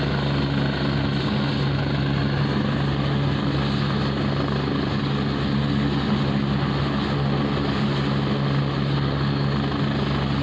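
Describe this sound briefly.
AgustaWestland AW109 twin-turbine helicopter running on the ground with its main rotor turning: loud, steady turbine and rotor noise that neither rises nor falls.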